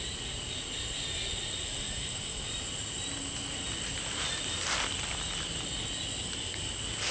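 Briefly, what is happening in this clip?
Night insects singing steadily at two high pitches, a continuous chorus.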